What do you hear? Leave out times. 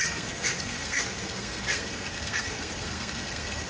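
A duck quacking.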